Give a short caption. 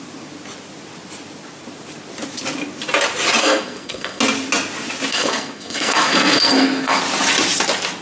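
Clear plastic French curve and pattern ruler being slid and shifted across drafting paper, with the paper rustling.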